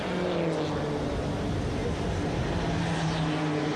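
Peugeot RCZ race cars at full speed, heard through a television's speaker: several engine notes holding, with small shifts in pitch, over a wash of track noise.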